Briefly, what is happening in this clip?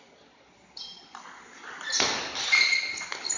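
Table tennis rally.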